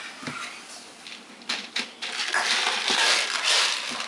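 Empty plastic yogurt tubs being handled, with a few light knocks and then a rough scraping and rubbing of plastic that is loudest in the second half.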